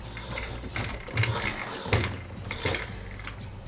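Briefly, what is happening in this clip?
Hard plastic toy airplane being handled and turned on a tabletop: irregular clicks and knocks of plastic parts and wheels.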